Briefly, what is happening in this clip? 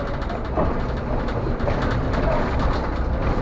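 Tram running along a city street, heard from inside the driver's cab: a continuous rumble from the motor and the wheels on the rails, with steady rattling.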